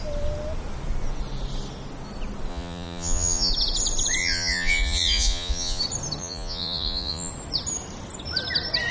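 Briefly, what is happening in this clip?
Many birds chirping and trilling over an outdoor ambience with a low rumble, opening with a short falling series of whistled notes.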